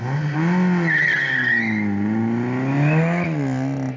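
Small hatchback rally car, a Citroën Saxo, launching from the start and being driven hard: the engine revs rise and fall repeatedly as it accelerates and corners, with tyres squealing about half a second in.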